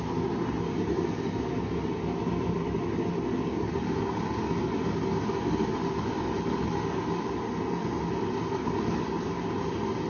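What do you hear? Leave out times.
Small propane forge with a top-mounted burner running with a steady rushing roar while a knife blade heats inside it toward non-magnetic temperature before the oil quench.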